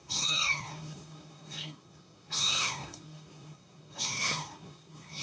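Kitten meowing: three loud, high meows about two seconds apart, each rising then falling in pitch, with fainter short mews between them.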